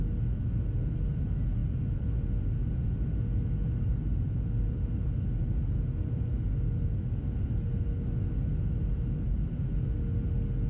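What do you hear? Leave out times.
Cabin noise of a Boeing 737-700 on approach: a steady rumble of airflow and its CFM56-7B engines, with a steady droning tone running through it.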